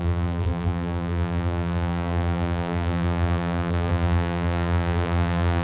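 Steady rush of a whitewater river churning over rock, an even noise with no breaks.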